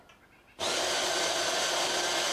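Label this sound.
stick blender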